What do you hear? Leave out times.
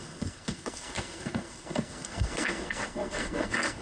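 Scattered light knocks, taps and rubbing as hands and knees move over the floor and press down self-stick vinyl tiles.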